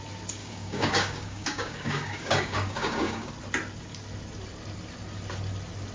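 Silicone spatula stirring and scraping thick gravy around fish pieces in a nonstick pan, with a few short clicks against the pan. The stirring is busiest between about a half and three and a half seconds in, over a steady low hum.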